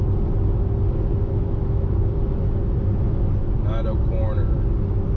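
Steady road and engine rumble of a car travelling at highway speed, heard from inside the cabin, with a steady hum running under it.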